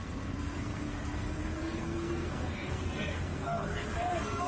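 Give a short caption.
Slow-moving parade vehicles with a steady low engine rumble, under crowd chatter and short shouts.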